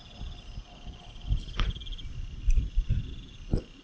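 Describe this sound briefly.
Bearded dragon crunching and chewing its prey.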